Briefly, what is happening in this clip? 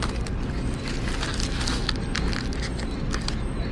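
Foil-lined paper sandwich wrapper crinkling in quick irregular crackles as hands unfold it, over a steady low hum.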